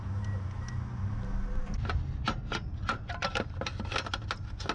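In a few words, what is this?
distributor cap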